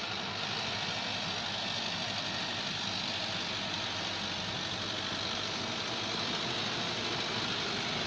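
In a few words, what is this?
tractor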